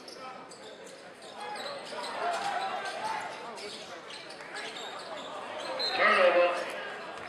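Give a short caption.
Basketball game in a crowded gym: a ball dribbling and bouncing on the hardwood floor under the chatter and calls of the crowd.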